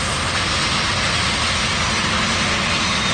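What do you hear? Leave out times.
Jet car's jet engine running at high power: a steady sound with a high turbine whine.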